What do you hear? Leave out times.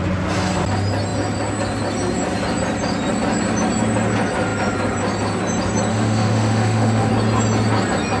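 Small crawler bulldozer at work, its diesel engine running steadily under the squeal and clank of its steel tracks as it pushes rock fill.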